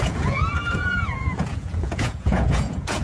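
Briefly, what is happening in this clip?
Rapid knocks and clattering in an open safari vehicle as it jolts, over a low rumble.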